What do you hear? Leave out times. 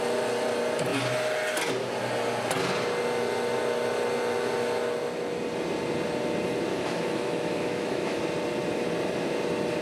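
Hydraulic forging press running with a steady, even hum. A few sharp metallic knocks sound as the hot steel block and tongs are worked against the dies.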